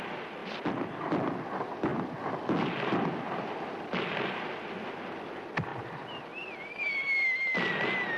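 Fireworks going off overhead: a continuous run of booms and sharp bangs. Near the end a thin whistle wavers and slowly falls in pitch.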